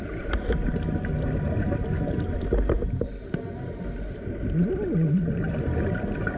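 Underwater noise picked up by a diving camera: a steady low rumble and hiss with scattered clicks and some gurgling, and a short wavering tone that rises and falls about four and a half seconds in.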